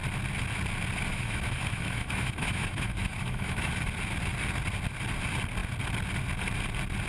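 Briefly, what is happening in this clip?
Car driving steadily at road speed: a continuous low drone of engine, tyre and wind noise, heard from a camera mounted outside on the hood.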